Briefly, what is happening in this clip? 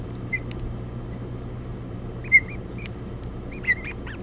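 Ospreys at the nest giving short, scattered chirps, a few of them sharp and loud, over a steady low hum.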